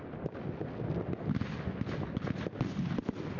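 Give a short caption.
Many fireworks going off at once: a dense, constant crackle of bangs and pops with sharper reports among them.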